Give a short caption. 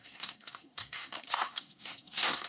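Baseball card pack wrapper being torn open and crinkled by hand.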